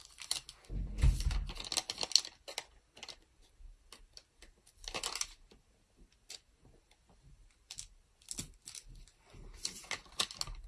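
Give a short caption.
Clear plastic bag crinkling and rustling on and off as a booster pack is slid in and handled, with the ripping peel of a seal sticker pulled from its backing sheet.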